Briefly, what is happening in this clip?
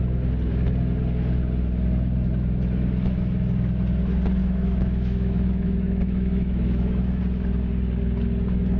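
A loud, steady low engine drone with a constant hum.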